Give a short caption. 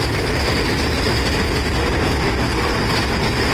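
R68A New York City subway train running through an elevated station on the express track without stopping. Its wheels on the rails give a loud, steady rumble, with a thin high whine above it throughout.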